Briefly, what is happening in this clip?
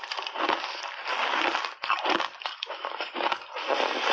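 Ice chunks coated in matcha powder being crunched between the teeth, a dense run of irregular cracks and grinding close to the microphone.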